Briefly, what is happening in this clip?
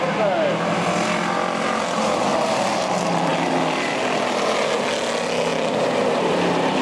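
Several street stock race cars' engines running hard in a pack on an asphalt oval: a loud, steady din of many engines at once, their pitch rising and falling as the cars go by.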